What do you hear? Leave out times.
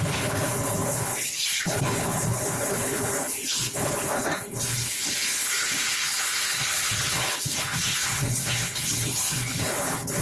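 Kitchen tap running steadily into a stainless steel sink as dishes are rinsed under the stream, with scattered knocks and clinks of the dishes.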